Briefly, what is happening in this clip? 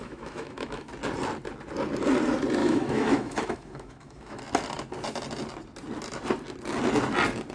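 Hands handling a toy box and its clear plastic blister tray.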